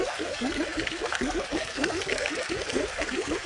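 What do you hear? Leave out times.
Aquarium water bubbling steadily: a dense stream of bubbles heard as many quick rising blips over a hiss of moving water.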